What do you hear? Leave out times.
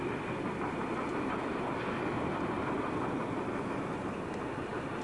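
Steam locomotive 3642, a NSW 36 class, running with its train of carriages: a steady, even train noise of engine and wheels.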